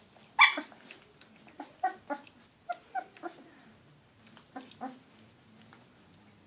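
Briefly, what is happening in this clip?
Goldador puppies, about 18 days old, squealing and whimpering.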